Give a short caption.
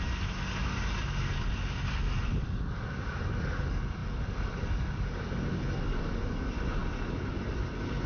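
Sportfishing boat's engine running steadily, a constant low hum under the wash of water and wind, with a single sharp knock late on.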